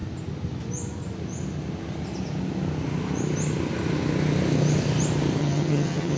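Steady road-traffic rumble, swelling through the middle as a vehicle engine passes. A bird's short high chirps come singly or in pairs every second or so.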